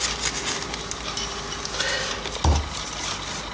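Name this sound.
hammer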